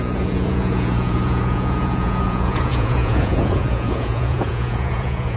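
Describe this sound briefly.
Diesel engine idling steadily, a continuous low hum.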